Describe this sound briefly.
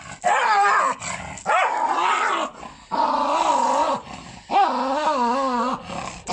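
A small Patterjack terrier (Patterdale × Jack Russell cross) growling and barking in a dozen or so wavering bursts while it is rubbed dry in a towel, a dog objecting to being dried.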